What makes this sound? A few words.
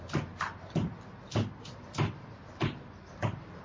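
jump rope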